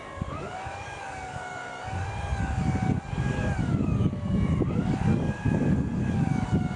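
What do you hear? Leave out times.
Electric hydraulic pump motor of a 24-volt Genie Z45/22 boom lift running with a loud whine, its pitch dipping and recovering several times as the drive and flow control load the pump.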